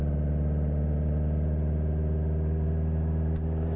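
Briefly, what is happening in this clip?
Honda CBR650F inline-four engine running at a low, steady speed.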